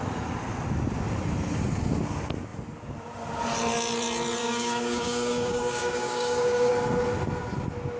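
Wind buffeting the microphone, then, starting just under three and a half seconds in, a passing motorcycle's engine at a steady pitch for about three and a half seconds before it fades.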